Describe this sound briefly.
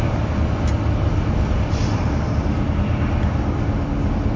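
Steady low rumble of a car in motion heard from inside the cabin: engine and road noise with a faint hiss above it.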